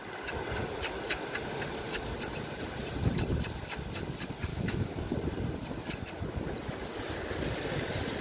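Sea surf surging and washing over shoreline rocks, a steady rush with wind on the microphone. A quick run of sharp clicks and taps in the first half, made while mussels are scraped off the rock.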